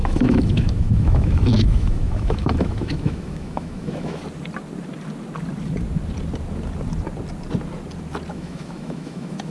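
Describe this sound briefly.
Muffled underwater rumble with a few faint clicks.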